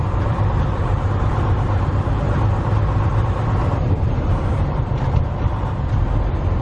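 Detroit DD15 inline-six diesel of a 2019 Freightliner Cascadia semi truck running on the road, a steady low drone mixed with road noise.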